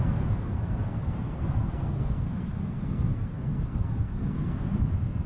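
The three turbofan engines of a Dassault Falcon 7X business jet running at taxi power as it turns onto the runway. They make a steady low rumble, mixed with wind buffeting the microphone.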